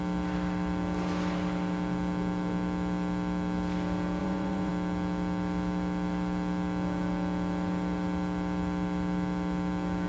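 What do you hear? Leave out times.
Steady low electrical hum made of several fixed tones.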